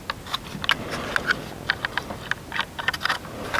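Plastic clicks and taps from a DJI Mavic Mini remote controller being handled and folded open. The clicks are short and come irregularly, with one sharper click about one and a half seconds in.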